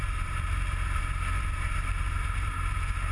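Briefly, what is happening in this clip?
Steady engine, tyre and wind noise of a vehicle cruising on the road, picked up by a camera mounted on the vehicle, with a strong constant low rumble.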